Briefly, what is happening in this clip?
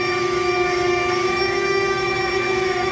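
Embraer 170 hydraulic system pumps whining steadily under load while the landing gear retracts during a gear swing, the pitch wavering slightly as the gear moves.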